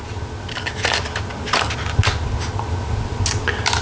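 Miniature 1/6 scale plastic hard case and its foam insert being handled: about half a dozen light plastic clicks and taps as the insert is set in and the lid is moved, the sharpest a little past one and a half seconds in.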